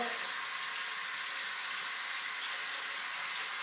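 Bathroom sink tap running steadily into the basin.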